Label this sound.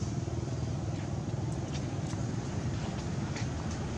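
engine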